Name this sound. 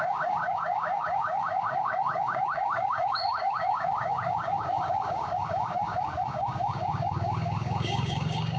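siren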